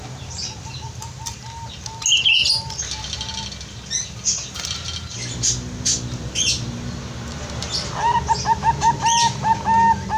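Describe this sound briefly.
Young Bangkok-strain zebra dove (perkutut) cooing.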